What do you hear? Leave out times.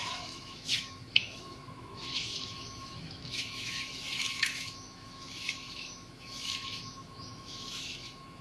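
A hand mashing crumbly chhena (fresh cheese curds) against a stainless steel plate.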